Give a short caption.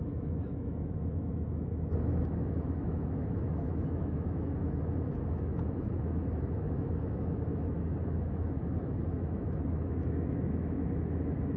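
Airbus A320 cabin noise in flight: a steady low rumble and rush of engines and airflow.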